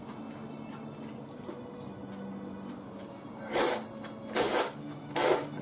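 A person slurping udon noodles from a bowl: three short, loud slurps about a second apart, starting a little under four seconds in, over a faint steady hum.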